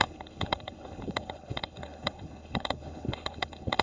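Footsteps on a dirt trail through tall grass, heard as a run of irregular short clicks and knocks.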